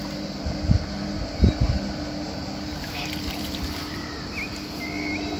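A fish being landed in a landing net: a few dull bumps about a second and one and a half seconds in, over a steady low hum and background noise.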